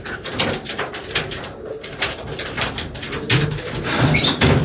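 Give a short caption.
A group of cockatiels pecking and cracking seeds in a clay dish: many quick, sharp, irregular clicks of beaks on seed.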